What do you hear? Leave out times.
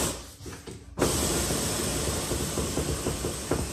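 Air suspension on a Nissan 370Z letting air out of its bags to lower the car ('airing out'). There are two short hisses of released air.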